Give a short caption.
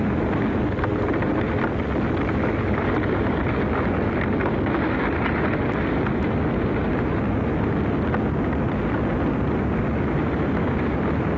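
A basaltic lava fire fountain erupting: a loud, steady rushing noise with an even level and no separate blasts.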